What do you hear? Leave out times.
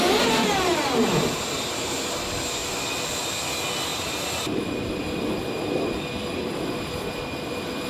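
Jet engines of an E-4B, a Boeing 747-based aircraft, running with a steady whine on the ramp.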